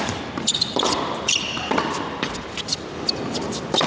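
Tennis rally on a hard court: a serve and then an exchange of shots, with sharp racket-on-ball strikes and ball bounces coming every half second to a second. Short shoe squeaks sound a couple of times as the players move.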